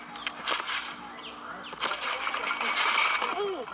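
Soundtrack of a trampoline-fails video clip playing: people's voices and commotion, louder from about two seconds in, with a voice crying out on a falling pitch near the end.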